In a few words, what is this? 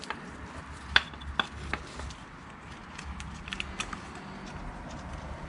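screwdriver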